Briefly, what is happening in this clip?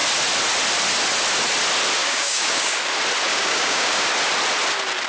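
Loud road and wind noise from a car driving, picked up by a dashcam's built-in microphone.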